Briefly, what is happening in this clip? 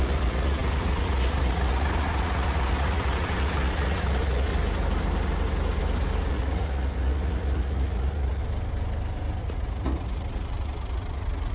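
DAF 3600 ATI tractor unit's turbo diesel engine idling steadily.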